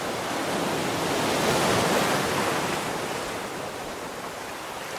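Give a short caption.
Ocean waves washing in and receding in slow swells of surf.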